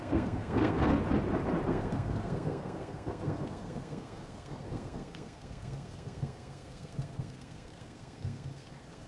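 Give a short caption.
Thunder.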